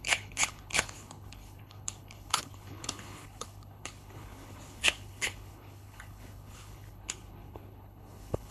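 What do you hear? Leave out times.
Audio-Technica ATH-M50x headphones and their cables being handled on a table: rustling, with scattered sharp clicks and knocks of the plastic parts and plugs, over a faint low hum.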